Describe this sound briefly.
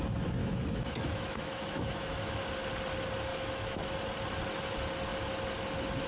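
Steady low rumble with a faint steady hum, overlaid with scattered knocks, clunks and rustles of gear being handled in and around a minivan as camping gear and firewood are unloaded. The background changes abruptly a few times.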